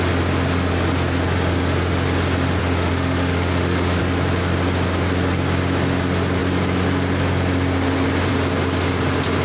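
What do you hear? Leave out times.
Engine and propeller of a CAP 10B aerobatic plane, with its four-cylinder Lycoming engine, running steadily as heard inside the cockpit in flight.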